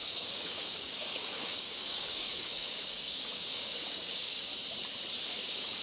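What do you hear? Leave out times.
A steady, high-pitched outdoor hiss that runs without a break or a change in level.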